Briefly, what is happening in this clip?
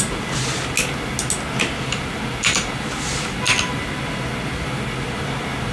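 Computer keyboard keys tapped now and then, about a dozen scattered clicks.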